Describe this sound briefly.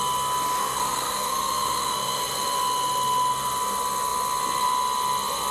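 Stepper motor of a CNC router's Z axis driving the cutter slowly down toward the tool-setting block during automatic tool setting: a steady high-pitched motor whine.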